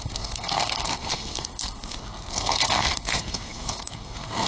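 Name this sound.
slime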